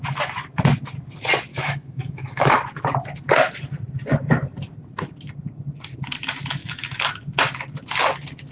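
2016-17 Upper Deck Ice hockey card box and its foil packs being handled and ripped open by hand: a run of irregular crinkles, rustles and tearing sounds.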